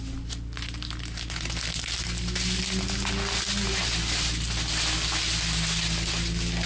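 Plastic packaging crinkling as small bags of diamond-painting drills are handled and sorted. The crinkling is sparse at first and grows denser about a second in.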